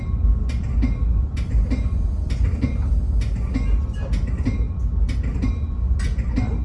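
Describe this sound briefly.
Caltrain passenger train running, heard from on board.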